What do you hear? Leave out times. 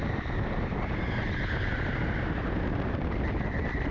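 Onboard sound of an electric go-kart at racing speed. A steady rumble of the kart runs throughout, with a wavering high whine that rises and falls through the corners.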